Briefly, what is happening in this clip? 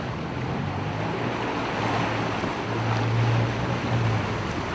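Wind buffeting the microphone over the rush of the sea.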